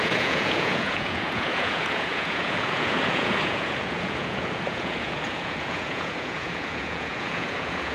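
Sea surf washing steadily against a rocky shore, a continuous rushing wash that eases slightly about halfway through.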